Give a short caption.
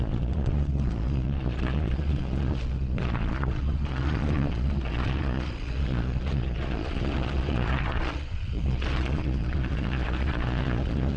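Wind buffeting a GoPro's microphone together with bike tyres rolling over a dirt trail during a mountain bike descent.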